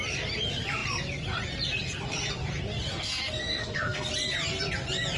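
Many caged birds, parrots among them, squawking and chirping at once: a dense chatter of short overlapping calls and whistles, with a steady low hum underneath.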